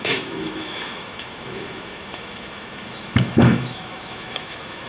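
A metal rotary hole punch snaps shut through EVA foam with one sharp click about a quarter second in. About three and a half seconds in come two louder knocks close together.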